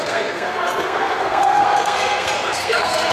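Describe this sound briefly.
Handball bouncing on an indoor court during play, amid players' shouts and crowd voices in a large hall.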